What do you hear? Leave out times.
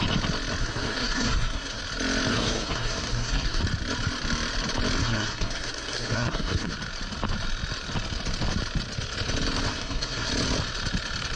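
Enduro motorcycle engine being ridden hard on a forest trail, revving up and dropping back again and again as the throttle is worked.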